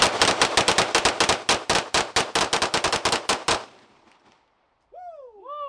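A long burst of rapid gunfire, about eight shots a second for nearly four seconds. After a short pause come two brief tones that each rise and then fall in pitch.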